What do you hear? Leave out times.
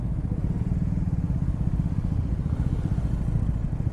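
Motorcycle engine running steadily at low revs: an even low rumble.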